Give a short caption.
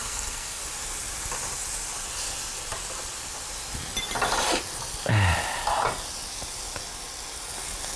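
Pork chops sizzling steadily on a tabletop grill pan, with a few clicks and snips as kitchen scissors cut the hard fat rim off the chops and metal tongs touch the grill.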